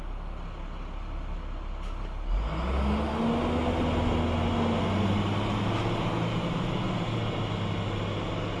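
Vehicle engine idling at a standstill, then accelerating away about two and a half seconds in, its pitch rising, dropping back at a gear change and rising again, heard from inside the cab.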